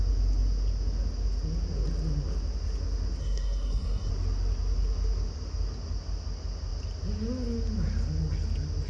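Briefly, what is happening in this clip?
A cat chewing a chicken foot: scattered sharp crunches of bone and gristle, over a steady low hum.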